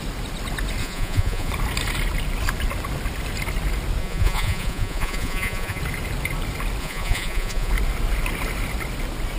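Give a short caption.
Kayak paddle strokes on calm water.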